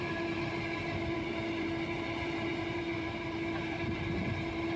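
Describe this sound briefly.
Doosan DX225LCA crawler excavator's diesel engine running steadily with a constant hum while the bucket presses bamboo stakes into soft peat ground.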